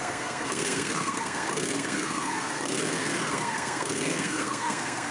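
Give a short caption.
2003 Honda Shadow Spirit 750's carbureted, liquid-cooled V-twin idling.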